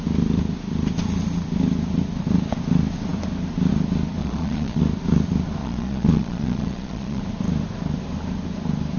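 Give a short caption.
Orange tabby cat purring steadily, a low rumble with a fast pulse, as it is stroked: a sign of contentment.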